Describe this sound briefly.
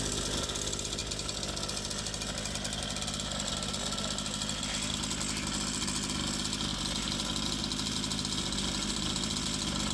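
49cc two-stroke mini dirt bike engine idling steadily through its sports exhaust.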